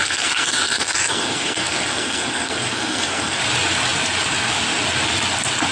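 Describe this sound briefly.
Chopped onions sizzling in hot oil in a kadai, frying until they begin to change colour.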